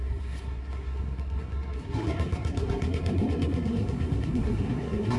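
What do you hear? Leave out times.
Heavy vehicle running.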